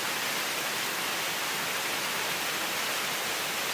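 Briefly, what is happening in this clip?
Waterfall pouring down a rock face and splashing over boulders below: a steady, unbroken rushing of water.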